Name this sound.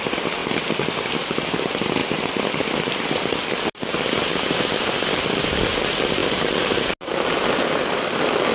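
rain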